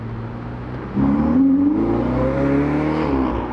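Ferrari 488's twin-turbo V8 running low, then accelerating hard from about a second in, its pitch climbing for two seconds and falling away near the end.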